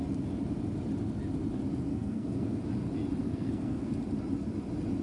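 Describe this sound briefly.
Steady low rumble inside the cabin of a Boeing 737-800 rolling along the ground after landing, its CFM56 engines running evenly with no change in thrust.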